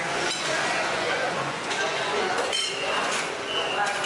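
Metal forks and spoons clinking against ceramic plates and bowls as people eat, a few light clinks heard over a busy dining-room background.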